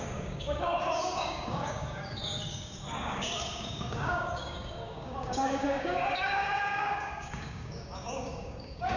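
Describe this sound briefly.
Indoor basketball game: a basketball bouncing on the hardwood court amid players' and spectators' calls and shouts, echoing in a large gym.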